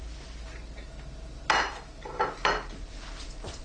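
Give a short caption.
The Breville Combi Wave's cooling fan running steadily with a faint hum while the oven cools down after cooking.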